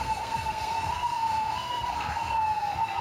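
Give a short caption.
Emergency vehicle siren.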